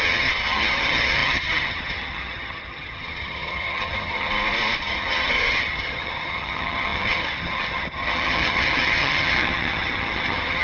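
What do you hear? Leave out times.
Enduro dirt bike engine running hard on a rough trail, its note rising and falling repeatedly as the rider works the throttle, picked up close by the bike's camera under a steady rushing noise.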